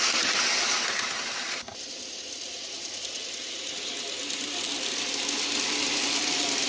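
Aristocraft large-scale model passenger train rolling on garden railway track, its wheels and running gear making a steady rapid clicking. The sound drops suddenly about one and a half seconds in, then slowly grows louder as the train comes near again.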